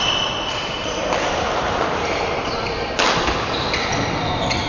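Badminton rally: sharp racket strikes on the shuttlecock, the loudest about three seconds in, with short squeaks of court shoes on the floor.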